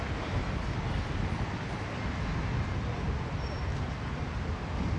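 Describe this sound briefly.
Steady outdoor background noise, heaviest at the low end, with faint voices mixed in.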